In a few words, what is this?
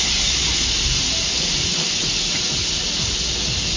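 sizzling butter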